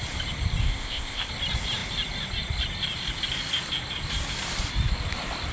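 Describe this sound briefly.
A steady, high, rapidly pulsing trill of night-calling creatures.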